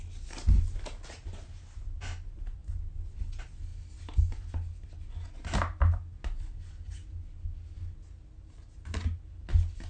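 Trading cards being flipped through and slid against one another by hand, with short sharp clicks and rustles of card stock and the torn paper pack wrapper, over a low steady hum.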